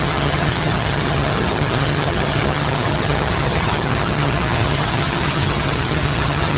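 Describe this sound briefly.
River water rushing steadily.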